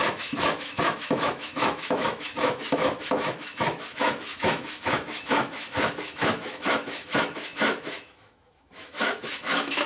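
Hand-made crosscut frame saw cutting across a wooden board in quick, even push-pull strokes, about three a second, with a brief pause about eight and a half seconds in before a few more strokes. The saw's teeth still want another sharpening, though it cuts fairly well.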